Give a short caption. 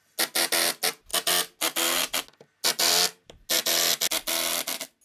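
Cordless impact driver driving screws through steel drawer slides into a wooden board, in five bursts.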